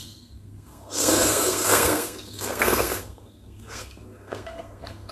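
A person slurping rice vermicelli noodles off chopsticks in two long slurps, the first starting about a second in and a shorter one about two and a half seconds in, with faint clicks around them.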